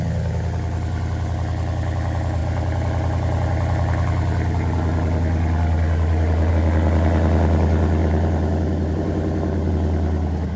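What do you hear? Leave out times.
A 2018 Ford F-150 idling just after a cold start, heard at the tailpipe through a Flowmaster Outlaw series aftermarket exhaust.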